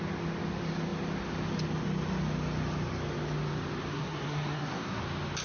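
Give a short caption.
A steady low mechanical hum.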